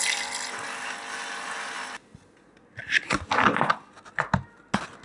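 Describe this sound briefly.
Hand wet-sanding a brass cup with 1000-grit sandpaper: stretches of rubbing, scraping strokes, broken by a few sharp knocks and clicks.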